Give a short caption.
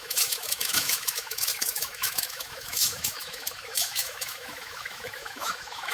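Water trickling and splashing, with irregular small clicks and knocks throughout.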